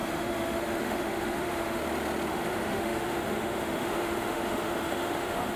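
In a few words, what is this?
engine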